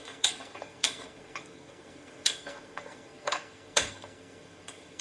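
Light, irregular clicks and knocks, about seven of them, from a nonstick pan and its wooden spatula being handled on a gas stove.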